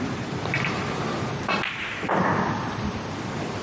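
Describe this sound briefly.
Snooker shot over a quiet arena hush.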